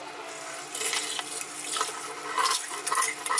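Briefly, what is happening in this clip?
Cut vegetable pieces dropping one by one into pans of water on a gas stove, with scattered clinks against the pans.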